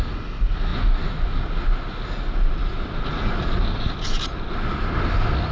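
Strong wind buffeting the microphone in gusts, over the steady rush of surf washing up the beach, with a brief hissing burst about four seconds in.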